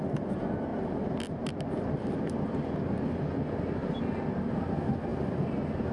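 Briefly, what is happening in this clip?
Tram running along its track, recorded aboard: a steady rumble of wheels on rails and drive.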